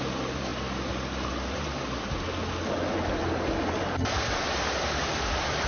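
A mountain stream splashing and trickling over mossy rocks. About four seconds in, it gives way to the louder, brighter rush of a small waterfall pouring into a pool.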